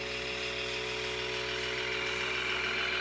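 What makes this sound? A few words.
RC truck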